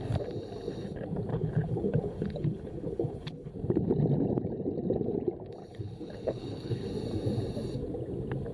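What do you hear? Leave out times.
Underwater camera audio of a dive: muffled rumbling and gurgling water with scattered clicks, and two stretches of higher hiss.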